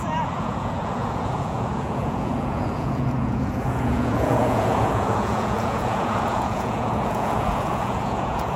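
Steady road traffic noise, swelling a little around the middle.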